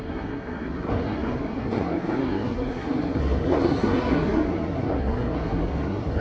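R46 subway train running into an underground station: a steady rumble of wheels on rail that swells as it reaches the platform, with a short high wheel squeal about three and a half seconds in.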